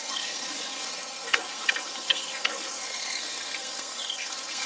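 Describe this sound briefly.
Steady outdoor hiss with scattered short chirps and clicks, two of them brief falling whistles.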